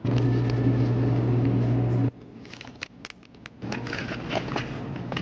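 A loud, steady low hum for about two seconds that cuts off sharply, then scattered clicks and crinkles of plastic-wrapped packages being handled on a chilled convenience-store shelf.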